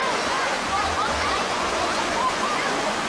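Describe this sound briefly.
Shallow creek water rushing steadily over smooth rock, with voices in the background.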